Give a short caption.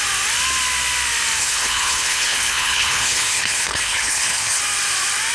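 8-inch orbital sander with 40-grit paper running against cured short-strand fiberglass body filler, a steady rasping hiss with a motor whine that wavers up and down in pitch as the sander is pressed and moved across the panel.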